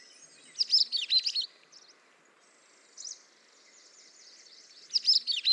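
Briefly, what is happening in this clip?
Songbird chirping.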